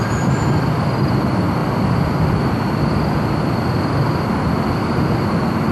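Steady low rumble of outdoor city ambience, like distant traffic, heard between firework bursts, with a faint high steady trill over it. No firework boom stands out.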